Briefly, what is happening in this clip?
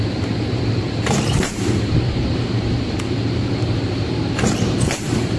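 Semi-automatic pneumatic aerosol filling machine for metered-dose inhaler canisters cycling.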